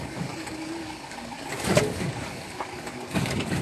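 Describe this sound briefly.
A vehicle driving over a rough unpaved road, heard from on board: steady road and running noise.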